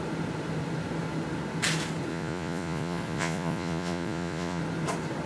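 Light clicks and a short scrape from a screwdriver and a cable clamp being handled against the robot's Z-head while the clamp is fitted, about half a dozen in all, the sharpest at the very end. A steady low hum runs under them.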